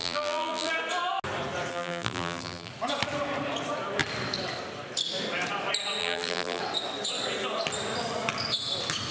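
Basketball game in a gymnasium: a ball bouncing on the floor in sharp knocks, with players' voices in the hall.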